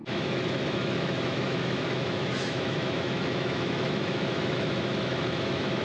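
Dump truck cab interior while driving: steady engine and road noise that starts abruptly about a quarter second in.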